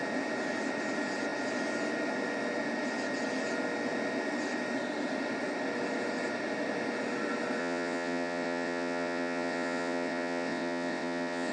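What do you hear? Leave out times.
Wood lathe running steadily while a skew chisel takes light passes along a spinning cross-grain pen blank, a continuous even whir with a steady high whine.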